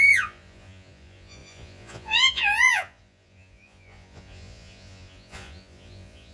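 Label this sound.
parakeet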